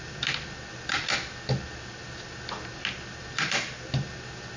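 Key presses on a Womier K66 mechanical keyboard with Gateron switches: about eight separate, unevenly spaced keystrokes, some in quick pairs.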